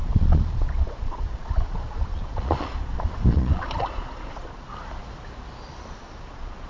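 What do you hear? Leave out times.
Shallow creek water sloshing and splashing in irregular surges, with low rumbling and a few knocks, from someone moving through the water at the edge of a rock bank.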